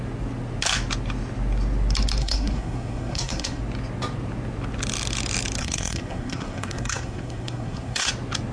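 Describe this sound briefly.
Nikon FM2 35 mm film SLR being worked by hand, over and over.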